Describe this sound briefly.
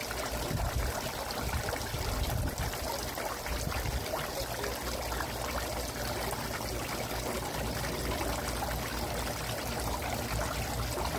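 Tiered garden water fountain, water trickling and splashing steadily down its bowls.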